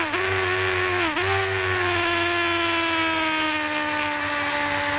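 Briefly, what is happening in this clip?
Onboard sound of a Honda supersport race motorcycle's engine held at high revs on track. The pitch sags as it slows for corners and climbs again as it accelerates.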